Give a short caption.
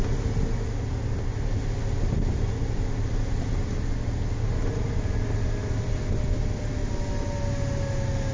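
A MAN TGS 18.400 truck's six-cylinder diesel running under way, heard from inside the cab as a steady low drone.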